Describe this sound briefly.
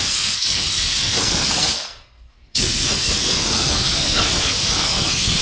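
Compressed air hissing from a long-wand air blow gun in two long blasts, blowing lint off a truck grille.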